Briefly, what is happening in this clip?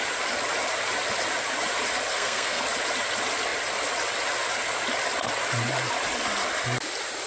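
Steady rush of running water, with a dog giving a few short barks.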